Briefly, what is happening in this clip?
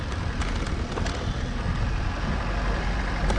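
Motorcycle engine running steadily while riding a rough unpaved track, with road and wind noise throughout.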